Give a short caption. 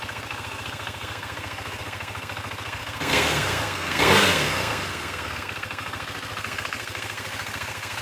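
KTM 390 Duke's single-cylinder engine idling steadily.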